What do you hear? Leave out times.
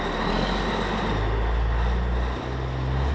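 Semi truck's diesel engine running as the tractor-trailer rolls along, with road and trailer noise; the engine note steps up and down several times.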